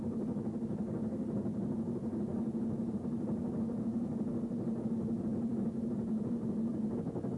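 Brienz Rothorn Bahn steam rack train running uphill, heard from aboard: a steady mechanical drone with a busy clatter underneath.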